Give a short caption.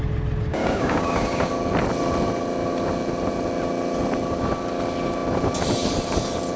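Galion crane's engine running.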